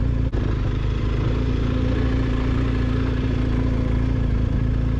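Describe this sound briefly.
BMW R1250GS boxer-twin engine running steadily while riding, with a heavy low rumble and no big changes in revs.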